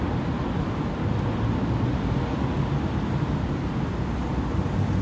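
Steady city traffic ambience: a low, continuous rumble of vehicles with a street-noise hiss over it.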